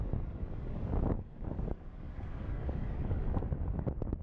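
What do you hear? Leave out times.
Wind buffeting the microphone of a camera moving along a road: a loud, steady low rumble with a few sharp knocks.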